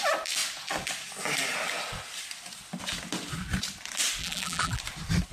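Scattered rustling, rubbing and sharp crackles of vinyl tint film being pressed, lifted and smoothed by hand onto a car tail light.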